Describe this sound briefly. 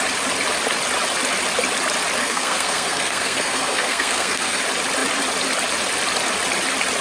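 Shallow creek water running over flat rock ledges in small riffles: a steady, even rush of water.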